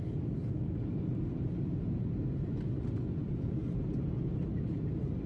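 Steady low rumble of engine and airflow noise heard inside the cabin of an Airbus A321 airliner on its approach to landing.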